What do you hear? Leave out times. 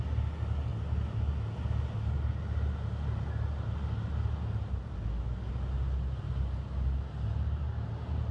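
Steady low outdoor rumble of city traffic and passing river-boat engines.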